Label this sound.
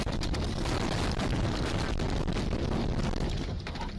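car crash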